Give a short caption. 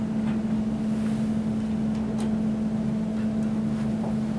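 Steady electrical hum of room tone, with a few faint ticks and scrapes from a hand Phillips screwdriver turning screws into the wooden shelf.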